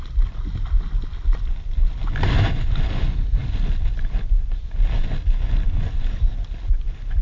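A short splash about two and a half seconds in, where the fly line enters the water, typical of a hooked rainbow trout breaking the surface. Under it runs a low, uneven rumble from wind buffeting and handling on the microphone.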